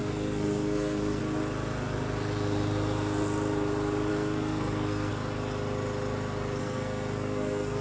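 Lawn mower engine running steadily at an even pitch.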